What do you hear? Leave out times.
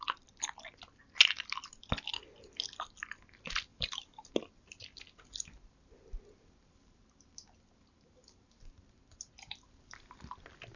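Close-miked chewing and biting of Trolli spider-shaped gummy candies: a run of short, wet smacking and squelching mouth sounds.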